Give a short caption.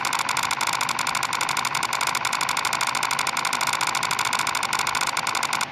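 A machine running with a steady whir and several high whining tones.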